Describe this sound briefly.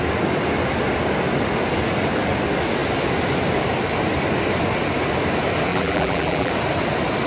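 Steady rush of fast-flowing water, an even roar that holds at the same level throughout.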